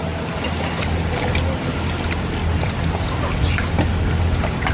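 Light clicks and knocks of vegetables being handled and dropped into a stainless steel bowl, more frequent in the second half, over a steady low outdoor rumble.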